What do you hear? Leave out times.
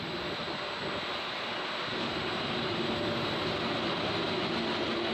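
FS E.633 electric locomotive in its original livery running in along the platform, growing steadily louder as it draws alongside.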